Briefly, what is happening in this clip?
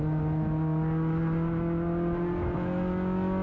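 Honda Integra (RSX) race car's engine heard from inside its stripped cockpit, running hard around a circuit. Its pitch climbs steadily under acceleration and drops sharply at gear changes, falling away where the car slows for corners.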